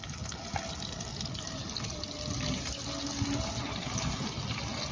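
Battered banana pieces deep-frying in hot oil, a steady sizzle with many small crackles and spatters.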